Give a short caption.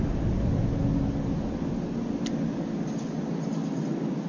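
Steady low outdoor background rumble.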